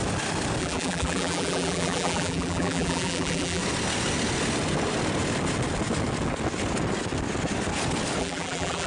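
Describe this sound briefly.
Sodi rental go-kart engine heard from on board, revving up and down through the corners, mixed with heavy wind and road noise.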